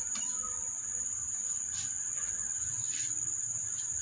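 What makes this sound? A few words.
insects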